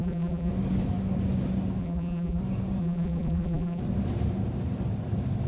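Interior of a MAZ 103.485 city bus under way, heard near the rear door: its Mercedes-Benz diesel engine running steadily under a constant low hum, with road and body noise.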